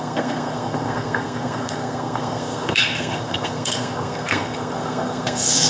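Rice bran oil pouring from a plastic bottle into a nonstick frying pan. About halfway through come three sharp knocks, roughly a second apart, and a short hiss near the end, all over a steady low hum.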